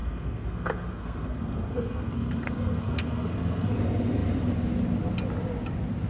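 Steady rumble of road traffic with a passing engine hum, broken by a few sharp clinks of a steel ladle against a steel serving bowl and platter.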